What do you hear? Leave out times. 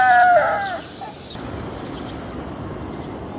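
Roosters crowing.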